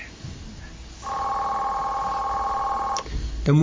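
A telephone ring tone: one steady, buzzing ring of about two seconds, starting about a second in.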